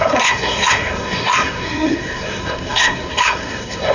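A dog barking sharply five times: three barks in quick succession, a pause of about a second and a half, then two more.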